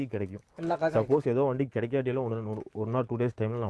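Speech only: a man talking in a low voice, with no other sound standing out.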